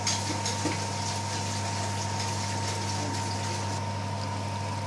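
A steady low hum with an even hiss over it, the constant background noise of the kitchen, with a few faint crackles in the first second.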